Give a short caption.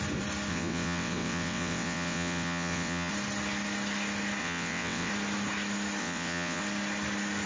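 Takara Europa 130-bar high-pressure washer running: a steady motor and pump hum over the hiss of the water jet hitting concrete paving.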